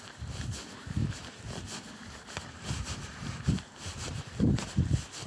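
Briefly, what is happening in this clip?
Footsteps of someone walking barefoot on grass.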